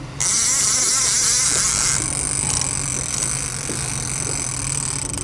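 Casting fishing reel whirring for about two seconds, starting about half a second in, with an amberjack on the line. Under it runs the steady low hum of the boat's engine, with wind and sea noise.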